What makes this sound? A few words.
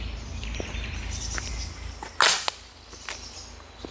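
crack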